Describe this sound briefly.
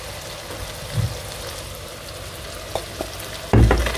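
Tomato and onion masala sizzling in a pot while a wooden spatula stirs and scrapes it.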